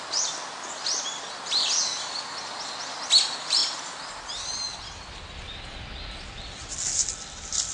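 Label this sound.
songbird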